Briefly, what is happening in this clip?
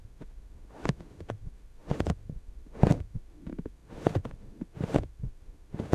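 Makeup sponge patting and pressing on the ears of a binaural microphone.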